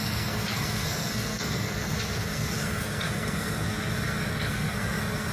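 Steady low mechanical rumble with a few faint clicks.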